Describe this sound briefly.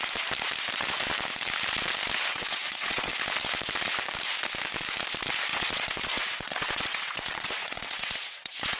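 Hundreds of bottle rockets going off together.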